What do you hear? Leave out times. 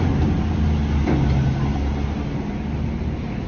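A heavy truck's diesel engine running under load as it drives onto the ferry.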